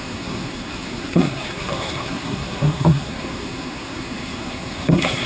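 Kayak paddle strokes in still water: soft dips and drips, with two sharper, louder strokes, one about a second in and one about four and a half seconds in.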